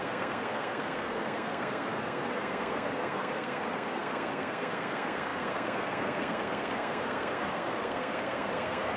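Steady outdoor rushing of wind and the rippled surface of a mountain lake, with no distinct events.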